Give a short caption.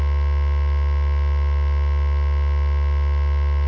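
Steady electrical hum: a strong low drone with many fixed higher tones above it, unchanging throughout.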